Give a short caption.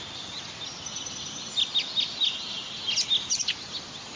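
Short bird calls over a steady hiss of background noise.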